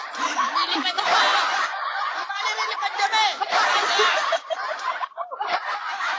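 People laughing, a woman among them, in quick repeated bursts mixed with other voices.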